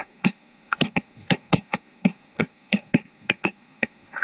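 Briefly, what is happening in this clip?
Stylus tip tapping and clicking on a tablet's glass screen during handwriting.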